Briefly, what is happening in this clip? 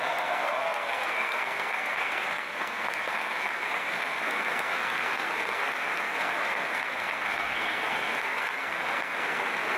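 Audience applauding.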